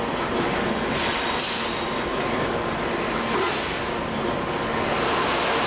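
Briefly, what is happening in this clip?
Bodor T6A fiber laser tube cutter working on a square carbon-steel tube: a steady machine hum with several swells of high hissing cutting noise.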